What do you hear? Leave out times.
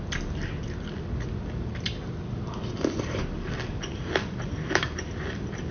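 Close-up crunchy chewing of frozen black sesame seeds with passionfruit pulp: a dense, irregular run of small crisp crackles and crunches.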